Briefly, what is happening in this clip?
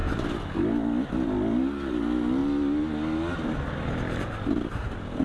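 Two-stroke engine of a KTM 250 XC TPI dirt bike.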